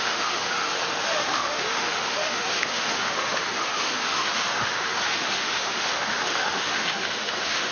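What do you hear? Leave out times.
Water pouring steadily from carved stone spouts and splashing into a shallow bathing pool and over the heads of bathers standing under the streams.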